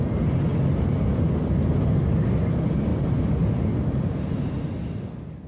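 A low, steady rumble that fades out to silence in the last second.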